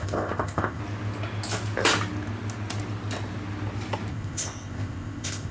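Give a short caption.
Hard tools and metal objects being handled and set down on a table: scattered clicks, knocks and clatters over a steady low hum.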